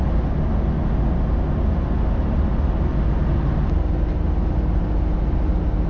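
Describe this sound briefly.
Steady road and engine rumble inside the cab of a gas Class A motorhome cruising on a highway, with no changes in pace.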